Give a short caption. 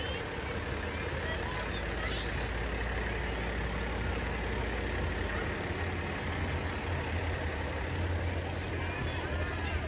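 Diesel engine of a heavy service truck running as it rolls slowly past, a steady low rumble, with crowd voices and occasional shouts mixed in.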